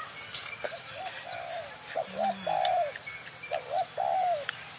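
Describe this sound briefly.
A bird calling over and over.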